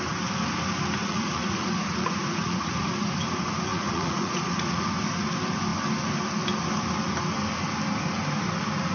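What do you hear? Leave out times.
A steady mechanical drone runs throughout under the frying of grated carrots and raisins in oil in a pan, with a few short clinks and scrapes of a wooden spatula against the pan.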